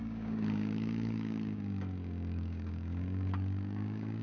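Compact tractor's engine running as it pushes dirt with its blade. Its pitch sags for a moment about two seconds in, as under load, then climbs back.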